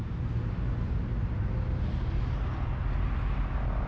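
Steady low outdoor rumble with a faint hiss above it, even in level throughout.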